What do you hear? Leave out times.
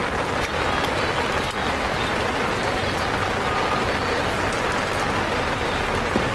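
Steady rain falling and pattering on surfaces, with a few sharper drop hits scattered through it.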